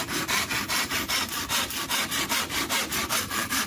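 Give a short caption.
A handsaw cutting split bamboo slats with quick, even back-and-forth strokes, in three long spells separated by short pauses.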